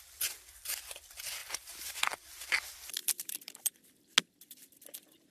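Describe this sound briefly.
Gloved hand scraping and pressing sandy soil and dry leaves into a planting hole.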